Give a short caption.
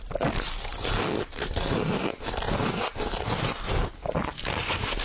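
Close-miked biting and chewing of chunks of freezer frost: a dense, unbroken run of crisp crunches.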